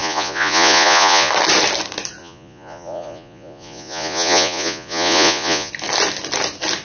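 Clear plastic bag of kerupuk crackers crinkling as a hand rummages in it. The crinkling is dense for the first two seconds, then comes back as scattered rustles after a short lull.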